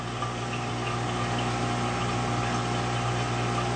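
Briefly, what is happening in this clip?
Reef aquarium equipment humming steadily, with a faint hiss of moving water.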